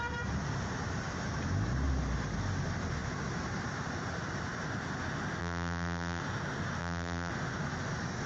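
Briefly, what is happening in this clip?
Steady rush of a white-water mountain torrent tumbling over boulders and logs.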